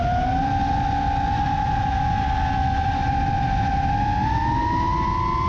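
FPV quadcopter's brushless motors and propellers whining at a high, steady pitch that climbs a little in the second half, over a heavy low rumble of wind on the microphone.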